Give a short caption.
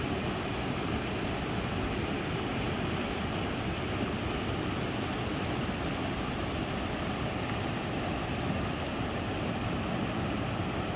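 Stream water rushing steadily over a small rocky cascade, an even, unbroken splashing.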